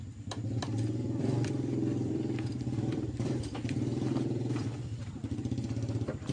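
A motor engine runs steadily at a low pitch and stops abruptly near the end. Over it come scattered knocks and clatter of people climbing a wooden ladder and stepping on plank floorboards.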